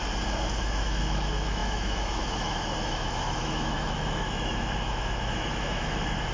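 Avanti West Coast passenger train running at the platform: a steady low drone with a few held low tones, loud and even throughout.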